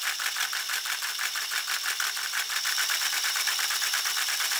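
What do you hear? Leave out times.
Motor-driven LEGO Technic V-twin model engine running: a small electric motor whirring while the plastic pistons and crank clatter in a rapid, even rhythm.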